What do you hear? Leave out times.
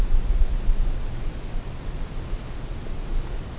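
A steady high-pitched chorus of crickets and other insects, pulsing finely and evenly.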